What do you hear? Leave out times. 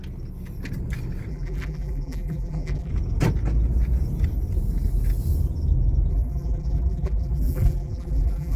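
Car interior noise while driving: a steady low rumble of engine and tyres that builds as the car pulls away, with a few short knocks along the way.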